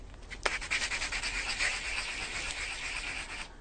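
Rough side of a Vintaj buffing block scuffing a metal pendant blank in rapid strokes, a dry rasping sound, roughening the metal so paint will grip. It starts about half a second in and stops shortly before the end.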